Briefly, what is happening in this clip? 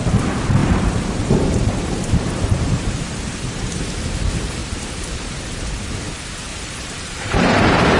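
Thunderstorm with rain.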